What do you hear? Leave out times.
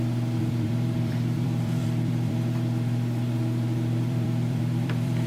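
Steady low electrical hum over a faint hiss.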